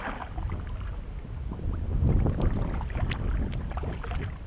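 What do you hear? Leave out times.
Kayak paddle strokes.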